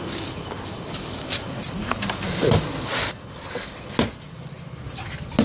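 A ripe toddy palm fruit being struck down against the floor: three heavy thuds about a second and a half apart, starting about halfway through, with a few lighter knocks before them.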